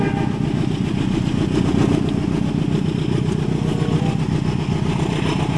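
Diesel locomotive hauling a passenger train, its engine and running gear giving a steady low rumble as it passes.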